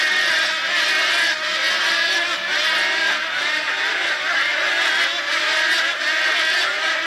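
A large colony of wood storks calling: a steady, unbroken din of many overlapping calls.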